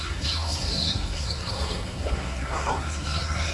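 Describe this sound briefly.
Mixed birds chirping and calling: many short high chirps with a few lower gliding calls, over a low steady rumble.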